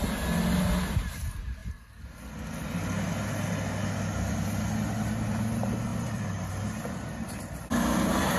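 Land Rover LR3's engine running at low revs as the truck crawls through a deep rut on a dirt trail, a steady low hum that turns suddenly louder near the end.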